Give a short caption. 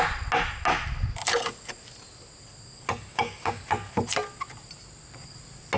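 A knife batoned with a wooden stick, cutting a rectangular hole into a green bamboo pole: sharp wooden knocks in quick runs of several strokes, with short pauses between the runs.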